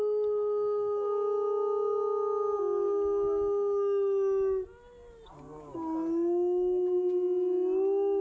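Wolves howling: one long, steady howl, joined briefly by a second, lower voice about two and a half seconds in. Short broken calls follow, then another long howl starts about five and a half seconds in and sinks slightly in pitch at its end.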